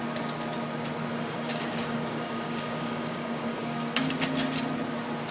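Light metallic clicks and taps as the head gasket and top-end parts are handled and fitted onto a Honda 300 ATV engine's cylinder, with a quick run of sharper clicks about four seconds in. A faint steady hum lies underneath.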